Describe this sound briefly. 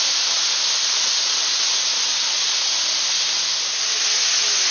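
N-gauge model trains, among them a 16-car KATO E4 Series Shinkansen 'Max Toki' set, running on a layout: a loud, steady rushing hiss of wheels on rail with a faint motor hum underneath.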